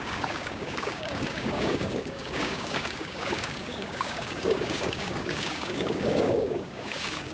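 Wind rumbling on the microphone over water lapping against a kayak's hull, swelling louder about five and a half seconds in.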